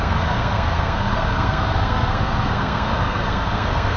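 Electric fan running: a steady rushing noise with a low rumble underneath.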